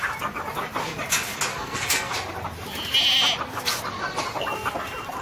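A goat bleats once, briefly, about three seconds in, over scattered clucking from chickens.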